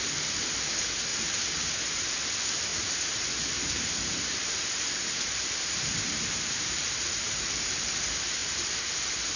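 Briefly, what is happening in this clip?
Thunderstorm: steady rain hissing.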